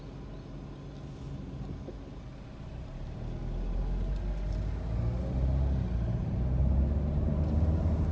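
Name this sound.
car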